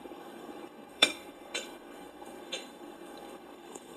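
Forks and knives clinking against dinner plates. There are three sharp clinks within about a second and a half, and the first is the loudest.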